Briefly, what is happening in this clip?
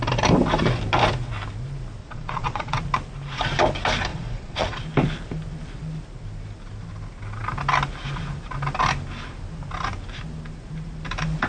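Scissors cutting through scrapbook paper: several runs of quick, crisp snips with short pauses between them.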